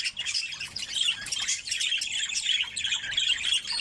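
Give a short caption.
Budgerigars chattering and chirping without pause, many high twittering calls overlapping.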